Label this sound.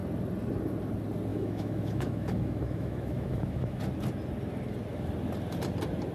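miniature train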